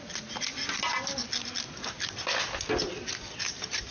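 Irregular clicks, taps and clatter of kitchen utensils and dishes being handled during food preparation, with the sharpest clacks about one second and two and a half seconds in.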